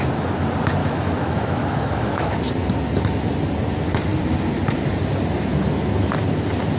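A basketball bouncing on a hard outdoor court: about six sharp, separate smacks at irregular intervals over a steady background hum.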